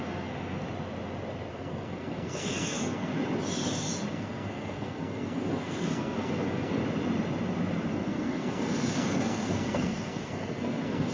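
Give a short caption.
An HST's Class 43 diesel power car passes slowly.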